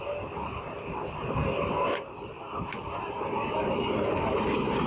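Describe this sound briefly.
Road traffic with vehicle horns, growing louder. Over it come several sharp clicks as a metal pry tool works open the plastic housing of a Walton MH16 mobile phone.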